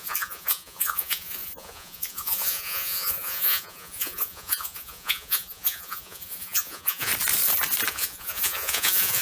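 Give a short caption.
Close-up chewing and biting of deep-fried brown-sugar glutinous rice cakes (ciba) with a crisp crust and runny syrup filling: a dense run of small crunches and wet mouth clicks.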